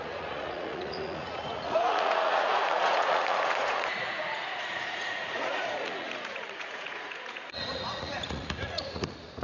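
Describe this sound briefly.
Live gym sound from basketball games: a ball dribbling on a hardwood court among the voices of players and spectators in a large hall.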